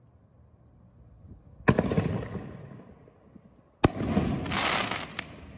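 4-inch canister shell fireworks: two sharp booms about two seconds apart, each dying away slowly. The second comes as the shell breaks in the sky and is followed by about half a second of crackling.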